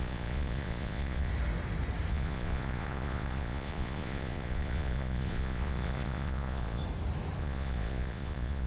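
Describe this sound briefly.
Empty open-top coal hopper cars of a freight train rolling slowly past as the train slows to stop, a steady low rumble with short, faint high squeals from the wheels.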